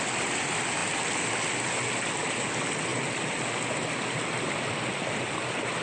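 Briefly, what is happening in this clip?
A rocky mountain stream rushing over boulders and riffles.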